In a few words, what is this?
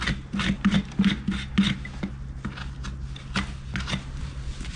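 hoof knife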